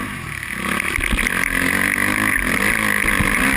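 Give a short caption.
Suzuki RM-Z250 four-stroke single-cylinder motocross engine, heard from on the bike, running under throttle with its pitch rising and falling as the rider accelerates and eases off.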